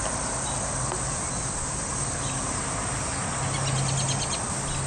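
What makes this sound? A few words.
insects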